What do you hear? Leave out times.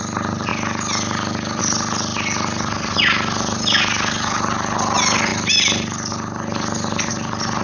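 Birds chirping: many short, quickly falling chirps repeated at irregular intervals.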